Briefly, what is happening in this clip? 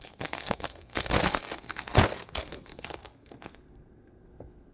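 Foil wrapper of a baseball card pack being crinkled and torn open.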